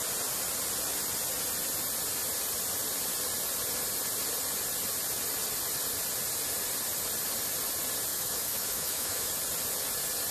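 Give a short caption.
Homemade gas turbine jet engine built from a turbocharger, running steadily: a loud, even rushing roar with a thin high whine from the spinning turbine.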